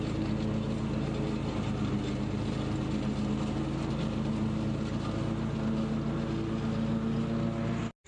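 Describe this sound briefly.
Lawn mower engine running at a steady speed while cutting grass, an even hum with no change in pitch.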